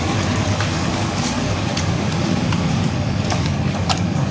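Scattered faint clicks of a computer mouse being clicked while a Word table is edited, a few irregular clicks a second at most, over a steady low hum.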